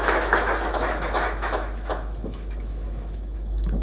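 Audience applauding after a talk; the clapping dies away about halfway through, leaving a steady low hum.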